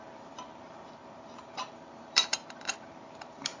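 A quiet stretch, then several sharp clicks and clinks from a stainless-steel travel tumbler with a plastic lid being handled and set down after a drink, the loudest about two and a half seconds in.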